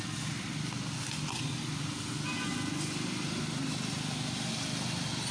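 Steady low hum of a running motor, with a single sharp click about one and a half seconds in.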